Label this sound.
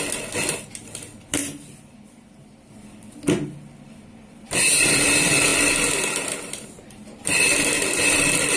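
sewing machine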